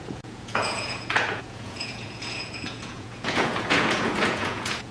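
Dry dog kibble being scooped from a paper food bag and poured into a bowl, with the bag rustling. It comes in three short bursts of rattling and rustling, about one, two and a half and four seconds in.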